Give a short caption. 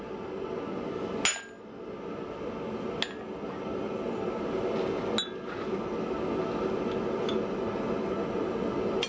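Hand hammer blows on hot wrought iron at the anvil, each with a short metallic ring.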